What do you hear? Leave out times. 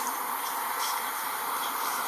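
Steady outdoor forest ambience: an even background hiss, with faint high insect tones at times.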